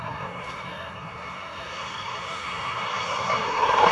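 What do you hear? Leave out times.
ÖBB Talent electric multiple unit approaching and passing close by.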